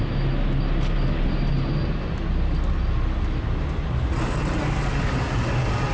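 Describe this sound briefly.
Italika VX250 motorcycle engine running while riding.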